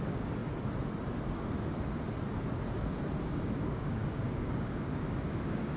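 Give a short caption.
Steady rumble of heavy surf breaking on the beach, mixed with wind on the microphone.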